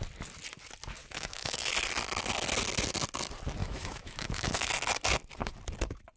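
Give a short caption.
Velcro hook-and-loop strips being peeled apart close to the microphone.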